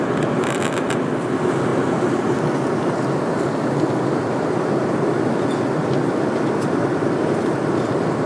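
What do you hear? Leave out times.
Steady cabin noise of an aeroplane in flight, an even rushing hum heard from inside the cabin, with a few faint ticks.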